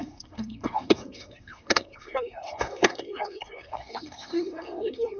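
Francolin chicks peeping rapidly in short high notes, with lower clucking calls mixed in, strongest in the second half. A few sharp clicks stand out, the loudest sounds, about one, one and a half and three seconds in.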